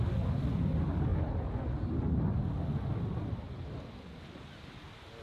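Eurofighter Typhoon jet, its twin turbofan engines heard as a loud, deep rumble that fades about three and a half seconds in as the aircraft moves away.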